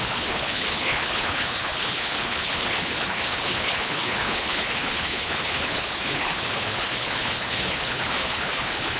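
Loud, steady hiss of static, like white noise, with no clear beat or separate bangs.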